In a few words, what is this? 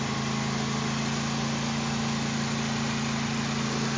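riding mower engine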